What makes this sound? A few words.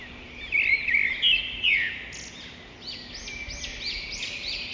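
birds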